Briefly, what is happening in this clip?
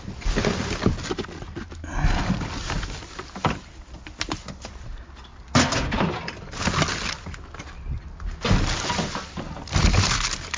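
Rummaging through rubbish in a plastic wheelie bin: plastic bags and wrappers crackling and rustling, with irregular knocks and thuds against the bin.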